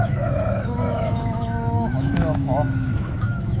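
A rooster crowing faintly in the distance: one drawn-out crow about a second in, followed by a lower held note.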